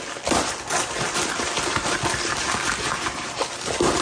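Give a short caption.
A tightly rolled diamond-painting canvas, plasticky and stiff, rustling and crinkling with its protective sheet as it is unrolled by hand.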